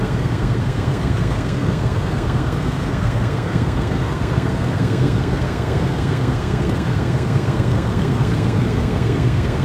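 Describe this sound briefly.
Steady low rumble inside a moving car's cabin as it drives along a flooded road in the rain, mixing engine and tyre noise through the water with rain on the car.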